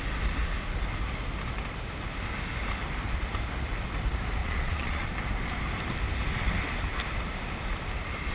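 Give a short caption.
Water lapping against the hull of a small inflatable boat, with a low wind rumble on the microphone.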